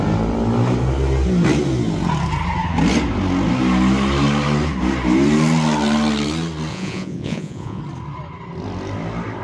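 Sport quad bike's engine revving hard, its pitch rising and falling again and again, with tyres skidding on asphalt during stunt riding. It eases off for a moment near the end, then picks up again.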